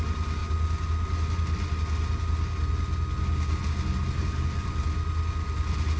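Side-by-side UTV engine running steadily, a deep even drone with a thin steady high whine over it.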